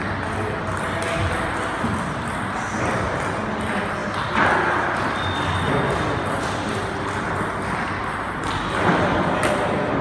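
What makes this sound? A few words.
table tennis ball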